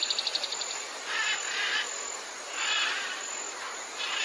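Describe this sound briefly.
Forest ambience of many birds calling: short upturned whistles, buzzy rattling notes and sharp chirps over a steady background hiss.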